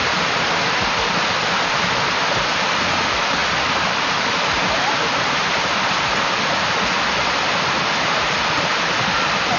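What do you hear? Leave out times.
Water cascading over a rock in a small river waterfall, heard close up as a steady rushing splash.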